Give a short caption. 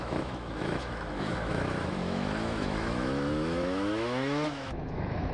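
Yamaha RX-King two-stroke single-cylinder engine accelerating hard under riding, its note climbing as it revs.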